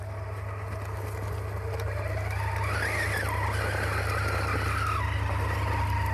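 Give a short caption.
Redcat Gen 8 RC rock crawler's electric motor and gearbox whining, the pitch rising and falling with the throttle as it climbs over rocks, over a steady low rumble of traffic.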